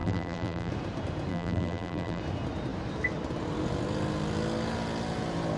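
Road traffic noise from a jam of idling and creeping cars and auto-rickshaws. A brief high beep sounds about three seconds in, and a steady engine drone rises over the din from about four seconds in.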